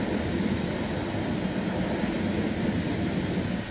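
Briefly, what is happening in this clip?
Hand-held hair dryer blowing steadily, drying a dog's freshly washed fur.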